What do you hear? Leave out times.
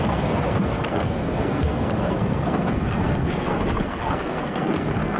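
Whitewater rushing and splashing against a surfboard right beside the board-mounted camera, with wind buffeting the microphone. A steady rush broken by many small slaps of water.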